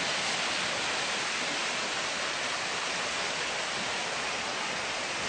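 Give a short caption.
Brook in flood rushing out through a stone bridge arch and down its channel: a steady, loud rush of fast water.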